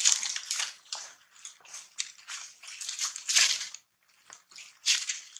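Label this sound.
dry leaves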